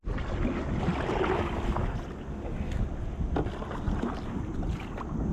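Wind rumbling on the microphone over water noise from a small paddled boat on a river, with a few faint knocks. The sound drops out completely for a moment just after the start.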